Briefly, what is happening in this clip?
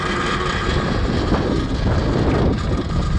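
A custom electric pit bike with a QS Motor 2000 W mid-drive motor being ridden: a steady rumble of wind on the microphone and of the tyres, under a faint, steady whine from the drivetrain.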